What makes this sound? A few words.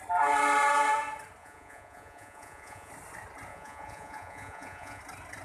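train horn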